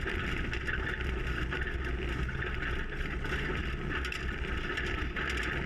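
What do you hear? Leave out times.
Ford Raptor prerunner truck driving fast over a desert dirt track: the engine and exhaust run under load together with a steady rush of wind, tyre and chassis noise.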